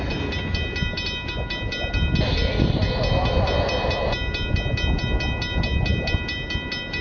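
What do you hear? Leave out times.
Diesel freight locomotive air horns sounding five blasts.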